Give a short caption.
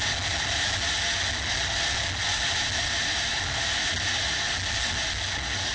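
Yamaha XT660R's single-cylinder engine running steadily at road speed, heard from a helmet camera with heavy wind rushing over the microphone.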